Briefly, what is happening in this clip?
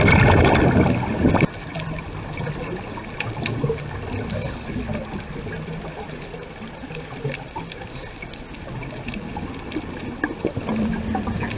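A scuba diver's exhaled breath bubbling out of the regulator, heard underwater through the GoPro housing.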